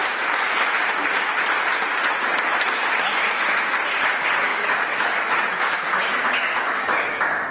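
Audience applauding, a steady dense patter of many hands clapping that fades away near the end.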